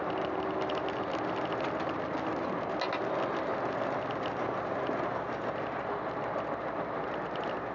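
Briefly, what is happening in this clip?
Truck driving on the road, heard from inside the cab: steady engine and road noise throughout.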